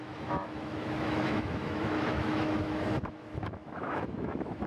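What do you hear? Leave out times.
Boeing 767-300's jet engines at taxi power, a steady tone under a rushing noise that swells and fades, with gusty wind buffeting the microphone.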